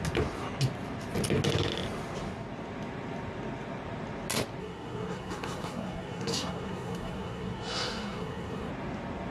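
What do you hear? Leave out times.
Scattered sharp clicks and taps of small hand tools working on an opened iPhone 6's housing and logic board, over a steady low hiss.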